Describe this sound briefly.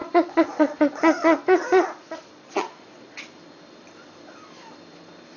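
Young blue-nose pit bull puppies crying.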